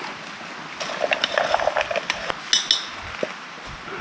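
Chopped carrot pieces tipped from a bowl into a small camping pot, clattering in as a run of light clicks, then two sharp clinks close together a bit under three seconds in.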